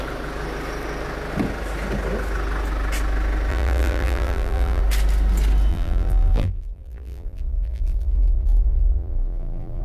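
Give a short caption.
2005 Kia Sportage engine idling steadily with a low rumble, heard from outside the vehicle.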